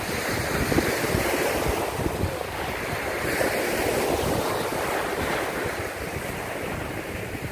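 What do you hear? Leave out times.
Small surf breaking and washing up a sandy beach, with wind rumbling on the microphone.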